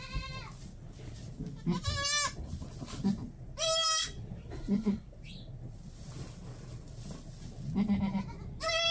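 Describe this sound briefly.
A doe goat and her newborn twin kids bleating on and off. The calls are a dozen or so high, quavering bleats and short low calls, the doe talking to her kids for the first time.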